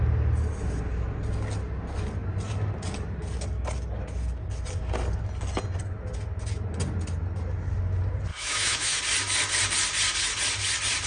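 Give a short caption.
Sandpaper rubbed by hand along a steel knife blade in quick, repeated back-and-forth strokes.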